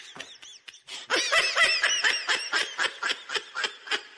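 A person laughing hard in quick, rhythmic bursts of about five a second. The laughter is faint at first and grows loud about a second in.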